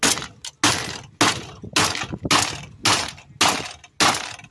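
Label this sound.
hammer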